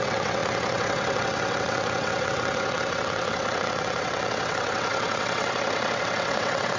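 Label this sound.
car engine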